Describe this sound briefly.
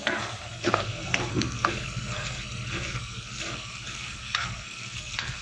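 Steel spoon stirring and scraping boiled chickpeas and potato chunks through masala in a metal kadhai, with repeated irregular scrapes over a steady low sizzle of the masala frying.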